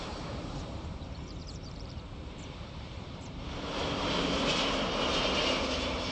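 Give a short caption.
Twin-engine jet airliners taking off and passing.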